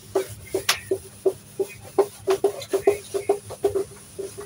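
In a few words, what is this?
whiteboard eraser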